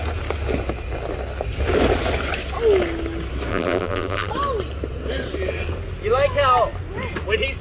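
Lexus GX470's V8 engine running at low speed on a dirt trail, a steady low rumble under voices, with a short burst of rough noise about two seconds in.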